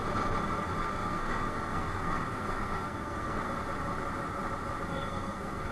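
Motorcycle cruising at a steady speed: engine running with steady wind and road noise and a faint steady whine.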